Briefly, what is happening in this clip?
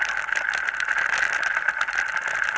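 Mountain bike riding over a rough dirt track, heard from a camera mounted on the bike or rider: a steady rush of wind and tyre noise with frequent small knocks and rattles from the bumps.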